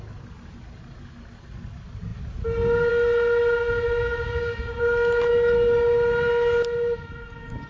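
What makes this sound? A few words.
steam whistle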